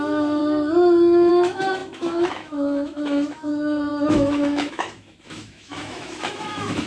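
A high voice singing long, wordless held notes that step up and down in pitch for about five seconds, with a sharp knock about four seconds in. The singing then stops, leaving quieter, scattered sounds and a faint bit of voice near the end.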